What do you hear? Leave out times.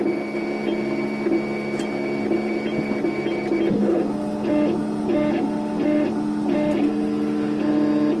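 Home-built 3D printer running a print, its motors whining and buzzing in a steady drone of tones as the print head moves back and forth.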